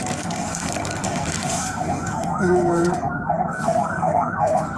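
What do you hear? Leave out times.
Emergency-vehicle siren in a fast yelp.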